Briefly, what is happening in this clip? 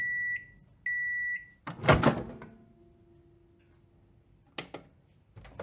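Microwave oven finishing its cycle: the running hum winds down.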